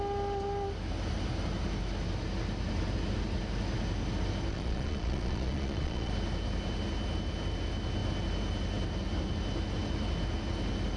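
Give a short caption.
Steady running noise inside the cab of a 060-DA (LDE 2100) diesel-electric locomotive under way, its Sulzer diesel engine and wheels on the rails.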